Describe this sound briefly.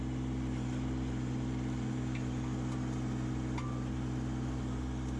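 Kubota LX2610 compact tractor's three-cylinder diesel engine running steadily while the root rake grapple is worked.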